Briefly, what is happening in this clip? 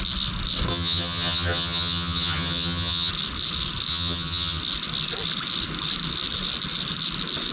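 A chorus of frogs calling steadily.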